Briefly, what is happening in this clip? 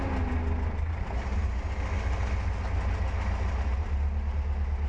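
T-40 tractor's air-cooled four-cylinder diesel running steadily at low revs, heard from inside the cab, with the NSh-50 hydraulic gear pump working the front loader off it.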